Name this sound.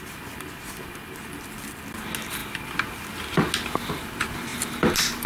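wire connectors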